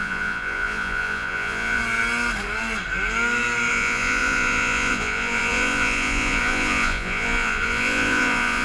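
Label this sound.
snowmobile engine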